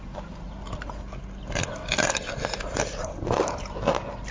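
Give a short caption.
Close-miked eating: crunching and chewing of raw rice-field crab and papaya salad, with many sharp cracks of crab shell.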